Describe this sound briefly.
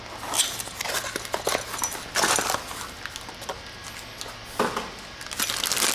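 Plastic bag and cardboard packaging crinkling and rustling in the hands as a small 1¼-inch bar-sink drain strainer is unpacked.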